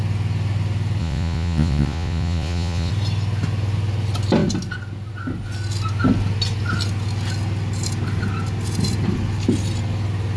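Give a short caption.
Steady low machine hum, with scattered short metallic clinks and a brief clatter as lug nuts are threaded by hand onto the studs of a semi-truck wheel hub.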